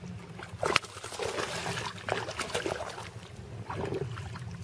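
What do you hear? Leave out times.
A hooked pike thrashing at the water's surface beside the boat.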